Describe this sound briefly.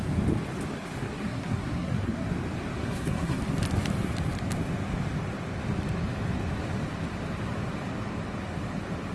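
Steady low rumble of wind buffeting the microphone, mixed with the engine drone of an inland pusher boat passing on the river.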